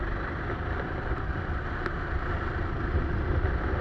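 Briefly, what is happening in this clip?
Onboard sound of a Sodi rental kart's engine running at racing speed, its pitch rising and falling gently with speed, with wind buffeting the camera microphone.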